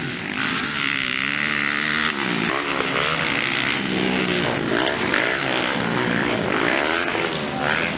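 Several motocross dirt bike engines revving hard, their pitch repeatedly rising and falling with the throttle as they race over the track.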